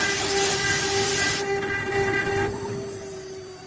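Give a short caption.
CNC router's water-cooled spindle whining at a steady high pitch under a loud hiss.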